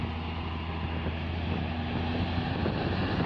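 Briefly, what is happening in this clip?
New Holland 8870 tractor's six-cylinder diesel engine running steadily under load while pulling a seed drill.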